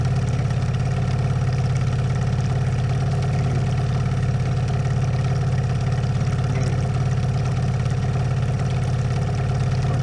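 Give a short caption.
Boat motor running steadily at low trolling speed, a constant even hum.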